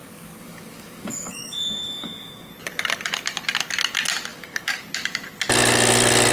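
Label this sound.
espresso machine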